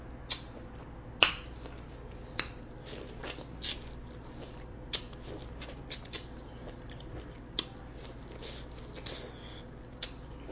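Biting kernels off a sauce-coated corn on the cob and chewing them, heard as scattered short crisp clicks and smacks.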